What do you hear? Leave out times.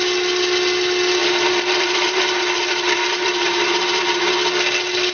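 Drill press running with an end mill taking light side-milling passes in steel: a steady motor whine over a constant rushing cutting noise.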